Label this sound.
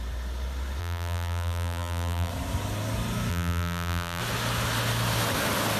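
SUV engine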